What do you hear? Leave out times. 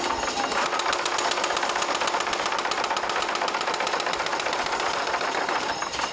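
Mechanical power hammer pounding a red-hot iron bar in rapid, repeated blows. The rhythm slackens briefly a few times.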